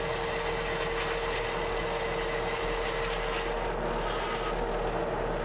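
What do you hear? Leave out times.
Skid-steer loader running steadily while pulling a chained riding lawn mower, heard from inside its cab.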